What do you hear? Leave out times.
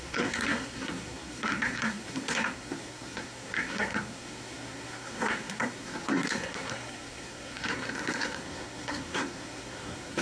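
Small plastic building bricks clicking and snapping together under the fingers as a brick model is put together: irregular, scattered clicks, a few of them sharper than the rest.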